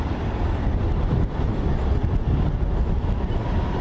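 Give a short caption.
Motorcycle engine running steadily while riding through town traffic, with road and wind noise.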